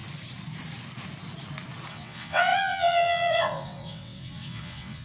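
A dog giving one drawn-out, yelping bark about a second long, partway through, falling slightly in pitch, barking at someone who seems to have arrived next door.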